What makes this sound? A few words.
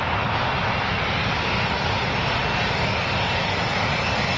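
jet airliner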